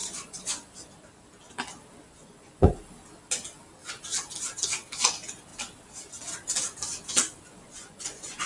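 A deck of playing cards being handled: faint clusters of crisp card snaps and rustles, with one dull thump about two and a half seconds in.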